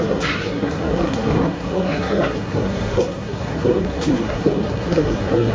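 Metal spatula scraping and tapping on a large flat dosa griddle, with a few sharp clicks, over a steady loud rumble.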